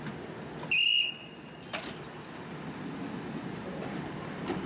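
A single short, shrill blast of a railway departure whistle about a second in, then a sharp click about a second later, over the steady hum of a stopped electric train.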